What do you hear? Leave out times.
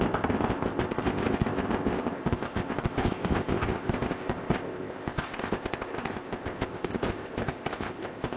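Finale barrage of a professional fireworks display: aerial shells bursting in rapid, overlapping bangs with no pause between them.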